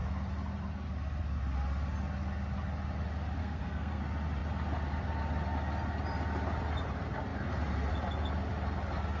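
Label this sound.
bulldozer engine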